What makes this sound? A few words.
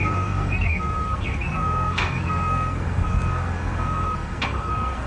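backup alarm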